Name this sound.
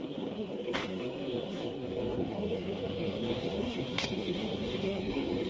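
hammer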